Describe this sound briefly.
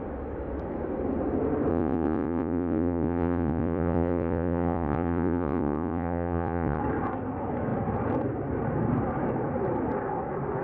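F-15 fighter jet's twin turbofan engines passing overhead on a flyby after coming in too high to land.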